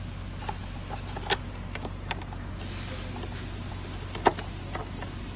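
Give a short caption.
Small clicks and taps of wire plugs and leads being handled and pressed into plastic terminal-block headers on a circuit board, over a steady low hum.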